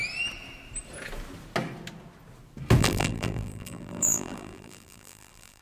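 Hinged elevator landing door creaking open with a rising squeal at the start. A loud, heavy thud comes about three seconds in, and a short high squeak a second later.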